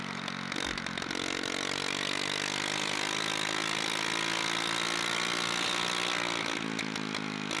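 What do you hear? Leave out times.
Hero Maestro scooter's single-cylinder four-stroke engine running loud with no exhaust fitted, so its note comes straight from the open exhaust port. It is held at high revs.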